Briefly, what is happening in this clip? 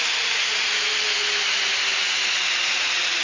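Turbocharged Lada Kalina's engine, fitted with an IHI VF35/43 turbocharger, making a power run on a chassis dynamometer.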